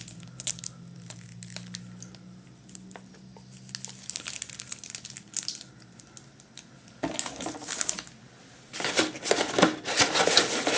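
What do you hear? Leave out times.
Plastic wrap crinkling and cardboard packaging rustling and knocking as a tablet is unpacked from its box. The handling comes in busy spells.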